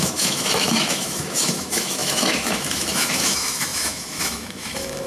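Black nitrile-gloved hands working bread dough and handling baked semolina rolls: faint, irregular rustling and crackling.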